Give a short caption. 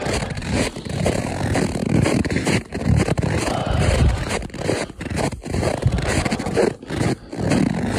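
Footsteps crunching on cold, packed snow along a snowmobile trail, a steady walking rhythm of short scraping crunches.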